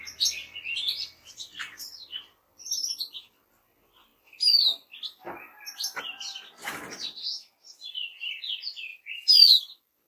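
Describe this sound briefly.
A chorus of finches, a European goldfinch among them, with greenfinch and siskin, twittering and chirping in quick high bursts of notes.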